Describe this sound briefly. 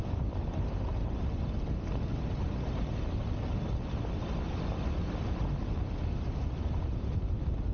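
Steady low rumble of wind buffeting a microphone mounted outside the cab, over a 1999 Ford F-250 pickup driving along a dirt road.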